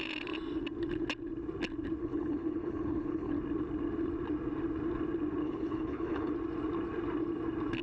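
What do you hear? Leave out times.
Riding noise of a bicycle picked up by a camera mounted on the bike or rider: a steady hum and rumble, with frequent clicks and rattles as the mount jolts over the path.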